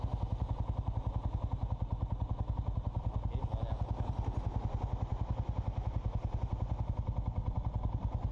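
Small motorcycle engine idling steadily, a fast, even pulse of about ten beats a second.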